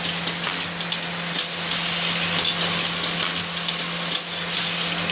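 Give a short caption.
Kern 515 EasyMailer paper-handling machine with its annex sheet feeder running: a steady motor hum under continual fast, irregular clicking and clacking from the sheet feed and transport.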